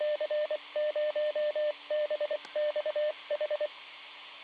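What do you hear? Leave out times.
Amateur radio repeater sending its Morse code identification, heard through a VHF FM mobile radio.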